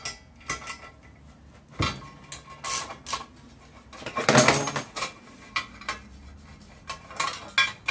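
Irregular metallic clicks and clinks of a wrench working a bolt and the thin sheet-metal cooling cover of a Predator 212 engine being worked loose, with a louder clatter a little before halfway.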